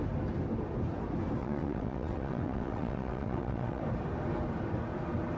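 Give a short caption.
Trenitalia Intercity passenger train rolling along the platform.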